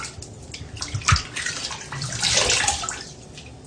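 Water splashing at a bathroom sink as a face is rinsed with cupped hands: a few irregular splashes and drips, the loudest about two and a half seconds in, then quieter.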